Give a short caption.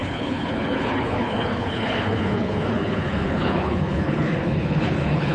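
Steady loud rush of fast-moving water below a low river dam, with a faint high whine that falls slowly in pitch throughout.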